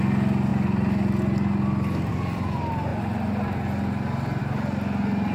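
Small engine of a trackless kiddie ride train running steadily under way, a low even hum close by.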